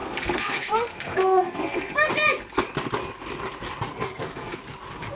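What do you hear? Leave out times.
Crackling of a brown paper bag of microwave popcorn being shaken out into a plastic bowl, with children's voices and exclamations over it.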